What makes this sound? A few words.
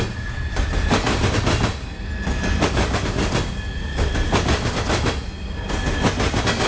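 freight train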